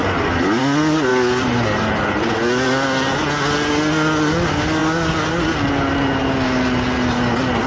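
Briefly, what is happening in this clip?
2007 Suzuki RM250's two-stroke single-cylinder engine with an FMF exhaust, ridden under load.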